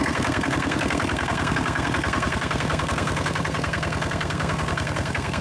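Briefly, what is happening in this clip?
A Kubota two-wheel walking tractor's single-cylinder diesel engine runs under load with a fast, even putter as it drives its cage wheels through paddy mud.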